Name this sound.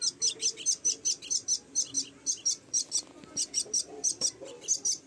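myna chick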